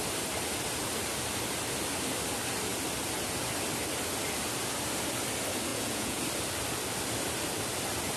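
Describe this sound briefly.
Steady rushing wind and road noise inside the cab of a moving vehicle, loud and even throughout.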